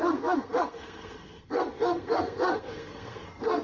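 Large dog barking: three quick barks, then a run of four, then a single bark near the end.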